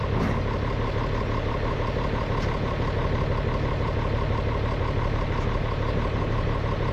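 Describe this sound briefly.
Allis-Chalmers D17 diesel tractor engine running steadily.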